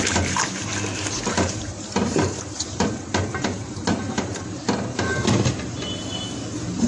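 A whisk stirring thick simmering milk kheer in a steel pot, clicking and scraping against the metal in an uneven run of taps, one louder knock about five and a half seconds in, then settling to a quieter scrape.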